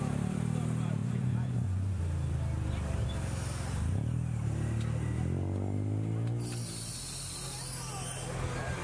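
Car engines running at low speed as cars roll slowly past, a deep steady engine note that eases off about six and a half seconds in. People talk in the background.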